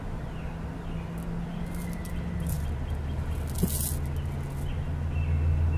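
Faceted glass crystal teardrop beads clicking and shifting in a palm as fingers move them, with a short rattle about three and a half seconds in, over a steady low hum.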